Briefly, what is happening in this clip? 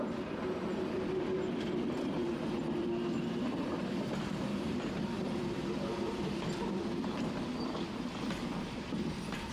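Old electric railcar (Trossinger Eisenbahn T3, built 1938 by Maschinenfabrik Esslingen) towing the ET 91 'Glass Train' slowly into a station: a motor whine that slowly falls in pitch and fades as the train slows, over the rumble of wheels on the rails.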